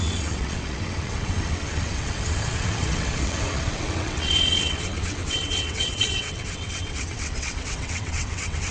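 Steady roadside traffic rumble. About halfway in, rhythmic rasping strokes start, about four a second: beetroot being grated on a metal box grater.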